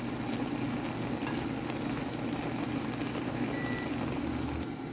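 Ramen broth boiling in a shallow pan, a steady dense bubbling and popping.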